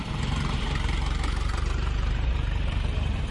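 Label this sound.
car engine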